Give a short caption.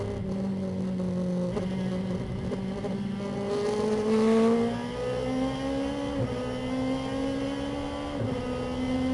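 Lexus IS-R race car's engine heard from inside the cockpit at racing speed, its note rising and falling with the throttle and changing suddenly at several gear shifts.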